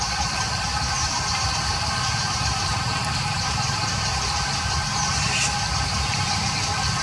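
Steady outdoor background: a constant low rumble with a continuous high-pitched hum or buzz above it, and no distinct event.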